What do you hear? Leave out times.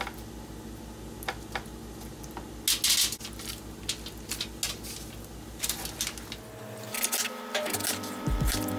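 Hands working crumb coating onto fish on aluminium foil.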